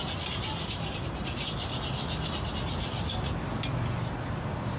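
Metal spatula scraping rapidly and rhythmically against a wok as rice or noodles are stir-fried, several strokes a second; the scraping stops about three seconds in, leaving a steady low rumble and a single click.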